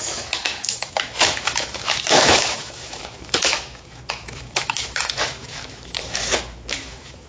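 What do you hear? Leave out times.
Toy packaging being torn open and crinkled by hand: irregular sharp crackles.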